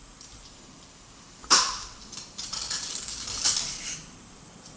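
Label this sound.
wire handling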